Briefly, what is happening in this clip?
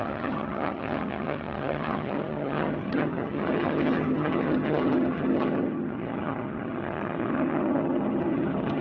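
Sukhoi Su-27 fighter's twin Lyulka AL-31F turbofan jet engines in a flying display, a dense jet noise that grows steadily louder over the first two-thirds as the jet comes closer.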